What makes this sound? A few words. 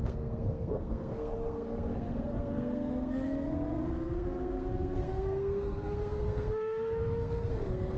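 engine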